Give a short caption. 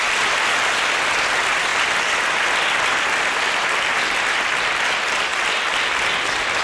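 Audience applauding.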